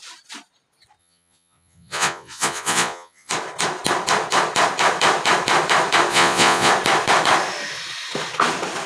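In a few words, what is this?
hammer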